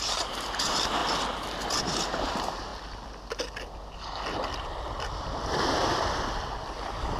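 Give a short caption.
Small waves washing onto a sand and shingle beach.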